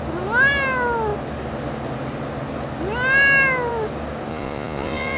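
A cat meowing: three drawn-out meows, each rising then falling in pitch, about two and a half seconds apart; the last is cut off at the end.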